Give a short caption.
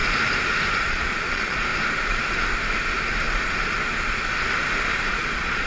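BMW F650GS adventure motorcycle riding along a gravel road, heard from on the bike: its engine running steadily under a constant rush of wind on the microphone.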